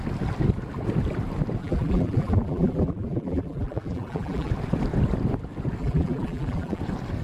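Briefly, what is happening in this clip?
Wind buffeting the microphone over the rush and splash of water along the hull of a Hobie trimaran sailing kayak under sail.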